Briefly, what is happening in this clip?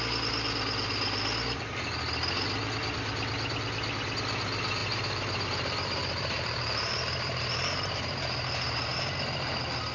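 Diesel pulling pickup's engine running steadily at low revs, a deep, loud drone with a high wavering whistle riding over it, as the truck rolls slowly.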